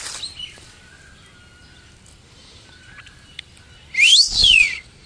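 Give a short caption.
Male ring-necked parakeet calling.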